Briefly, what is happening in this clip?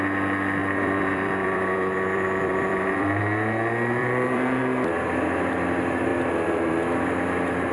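Go-kart engine running under the rider, its pitch climbing and dropping again and again with the throttle, over a steady rush of road and wind noise.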